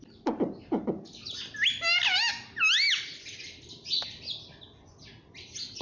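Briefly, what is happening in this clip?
Indian ringneck parakeet calling. A couple of short low dropping notes come first.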